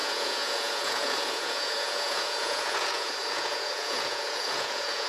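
Electric hand mixer running steadily at a constant speed, its twin beaters churning a thick chocolate batter in a bowl.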